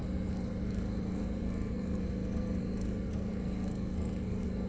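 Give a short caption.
Bus engine running steadily with a constant drone while its air compressor charges the air tanks toward cut-out. No air-dryer purge is heard, the sign that the dryer is not purging.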